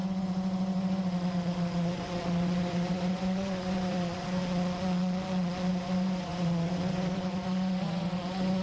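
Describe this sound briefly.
Multirotor drone's motors and propellers humming steadily, the pitch wavering slightly as it flies.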